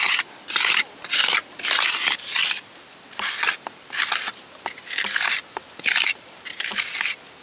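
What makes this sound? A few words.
hand tool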